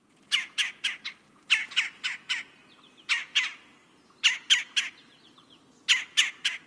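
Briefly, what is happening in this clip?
Red-bellied woodpecker calling.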